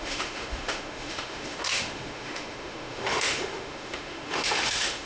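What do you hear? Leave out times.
Eating sounds: chopsticks and a spoon clicking against a ceramic bowl.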